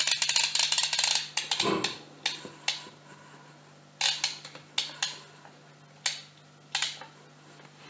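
Plastic Play-Doh ice cream maker's press clicking rapidly for about two and a half seconds as the top is pushed down to squeeze dough out into a cone, with a short squeak as it finishes. After that come a few scattered plastic clicks and taps as the toy is handled.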